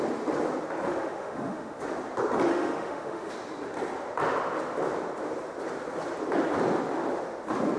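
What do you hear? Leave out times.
Feet stamping and thudding on a wooden court floor during karate sparring, in quick, irregular steps.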